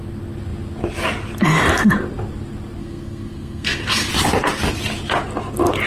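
A page of a hardcover picture book being turned by hand: paper rustling and crinkling with small clicks for about a second and a half, starting about four seconds in. A short, louder sound comes earlier, about one and a half seconds in.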